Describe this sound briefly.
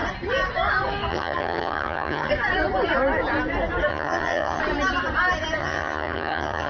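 Several people talking at once, their voices overlapping in steady chatter.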